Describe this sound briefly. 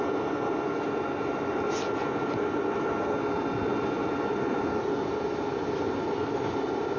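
Homemade IGBT inverter electric-fishing shocker running: a steady buzzing hum with several high, steady whine tones over it and a few sharp clicks.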